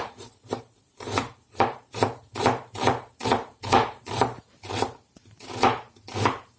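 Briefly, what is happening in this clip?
Kitchen knife finely chopping an onion on a plastic cutting board.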